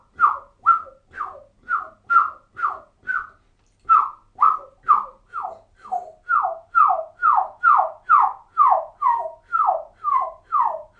Sound effects > Human sounds and actions
Alien - Cheer 5 Whistling Chirp
alternate, experimental, FR-AV2, individual, indoor, NT5, original, single, weird, XY